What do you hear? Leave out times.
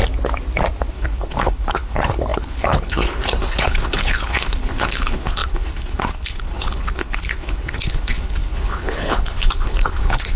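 Close-miked biting and chewing of flaky egg-yolk pastries: a dense, irregular run of crisp crackles and crunches as the layered crust breaks, with softer chewing between, over a steady low hum.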